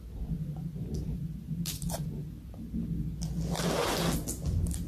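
Plastic wrapper of a Slim Jim meat stick being bitten and pulled at to tear it open: scattered short crinkles, with a louder crinkling tear about four seconds in.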